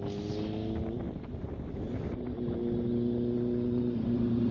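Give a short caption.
Kawasaki Ninja H2's supercharged inline-four, fitted with a Vandemon titanium exhaust, running loud at low, steady revs as the bike rolls along.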